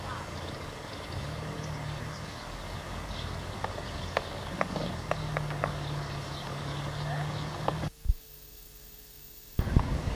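Outdoor ambience: a low steady hum with faint high chirps and a scattered run of sharp clicks. The sound cuts out for nearly two seconds near the end.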